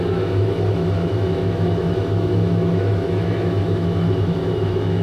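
Oil-fired industrial container washer running, a loud, steady mechanical drone with a low hum.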